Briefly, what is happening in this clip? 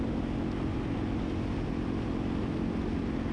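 Yamaha WR250R's 250 cc single-cylinder engine running at a steady pitch while riding at an even speed, with a heavy wind rumble on the microphone.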